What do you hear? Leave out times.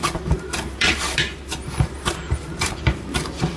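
Maida dough being kneaded by hand in a stainless steel bowl.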